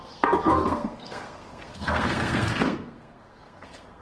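A white wire slipper rack being set down on tiled paving: a sharp clatter about half a second in, then a second, longer scraping noise around two seconds in.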